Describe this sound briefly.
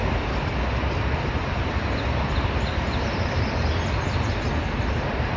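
Steady outdoor riverside ambience: a constant rushing noise with a deep rumble, typical of a wide river flowing below a dam.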